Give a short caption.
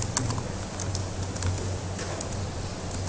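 Irregular keystrokes on a MacBook laptop keyboard as terminal commands are typed, over a steady low hum.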